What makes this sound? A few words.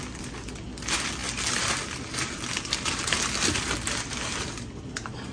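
plastic packaging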